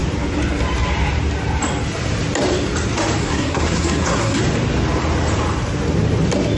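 Low rumble of wind on the microphone, with a few light clicks through the middle and a louder low buffet near the end.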